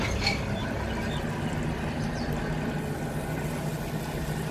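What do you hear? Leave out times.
Wooden spoon stirring spinach in a clay cooking pot, knocking against the pot a few times.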